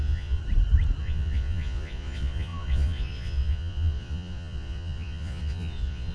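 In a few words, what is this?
bird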